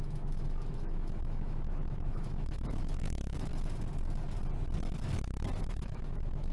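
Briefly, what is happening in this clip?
Route bus's diesel engine running under way, heard from inside the cabin at the front: a steady low drone over road and tyre noise, its note shifting a few times as the bus changes speed.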